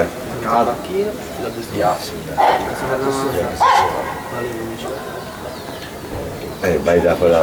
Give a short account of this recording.
same time as perspective IIA, now close to the entrance of the bar, the same dog an chickens of perspective IIA in the background, lazy people talking on the chairs in the foreground. At some times it could be heard the sound of some kids in the background training football (perspective IIC)